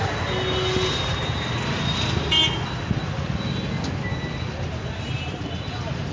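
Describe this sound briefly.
Busy city street traffic: a steady din of vehicles and people's voices, with vehicle horns honking now and then.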